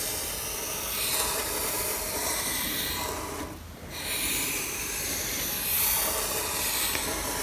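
Marker pen drawing long curved lines, a faint steady scratchy hiss of the felt tip sliding on the surface, broken off briefly about halfway through.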